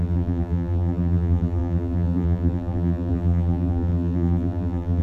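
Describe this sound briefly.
Cabin noise inside an Airbus A319-132 on its landing approach: a steady low rumble of airflow and the IAE V2500 turbofan engines.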